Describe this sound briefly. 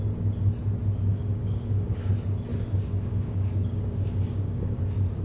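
Cabin running noise of a Metro Cammell 'MLR' electric multiple unit travelling at speed: a steady low hum with rumble from the running gear.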